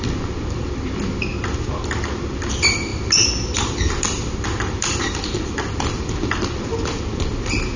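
Table tennis rally: the ball clicking off the rackets and the table in a quick, irregular run of sharp knocks, starting about one and a half seconds in and stopping shortly before the end, over a steady low hum.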